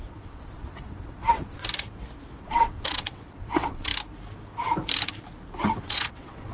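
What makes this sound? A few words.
ratchet wrench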